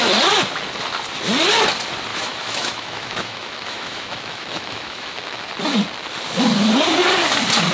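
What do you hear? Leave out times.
Steady rain falling.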